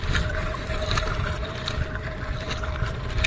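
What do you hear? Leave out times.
Kayak paddle strokes dipping and splashing at a steady, regular pace, with water washing past the hull of a moving kayak. A faint steady tone sits underneath.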